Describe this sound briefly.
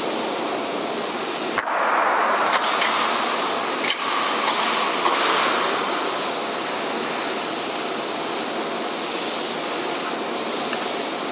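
Heavy rain falling, a loud, steady hiss.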